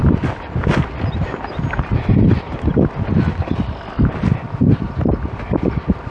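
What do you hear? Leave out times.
Footsteps through tall grass.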